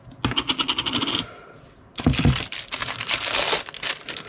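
Small plastic pots and lids being handled on a desk: a quick run of small clicks, then, after a short pause, a longer scratchy rubbing with scattered taps.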